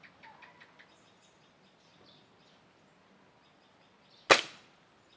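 Precihole NX100 air rifle firing a single .177 pellet: one sharp shot about four and a half seconds in, dying away quickly.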